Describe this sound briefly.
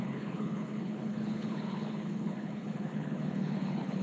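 Spinning reel being cranked steadily, its gears giving a continuous low whir as line is wound back in.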